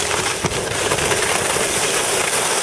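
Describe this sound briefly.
Wind rushing over the microphone of a camera carried by a moving skier, mixed with the scrape of skis on packed snow. The noise swells and eases.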